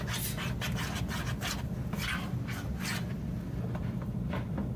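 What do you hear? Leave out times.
A wooden stick stirring and scraping partly melted soy wax flakes in an electric wax-melting pot.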